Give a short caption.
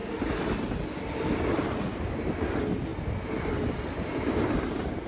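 Double-stack intermodal container freight train passing close by at speed: a continuous rumble of the cars rolling.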